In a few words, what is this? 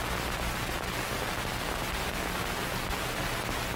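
static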